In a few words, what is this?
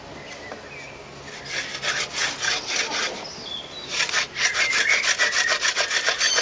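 hand drill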